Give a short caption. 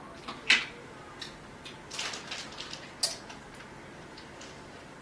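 Eating sounds: scattered short clicks and crackles of seafood shells being picked apart by hand, with wet mouth sounds of chewing.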